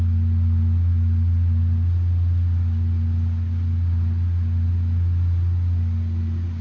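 LPG-fired WNS fire-tube steam boiler running: a steady, loud low hum.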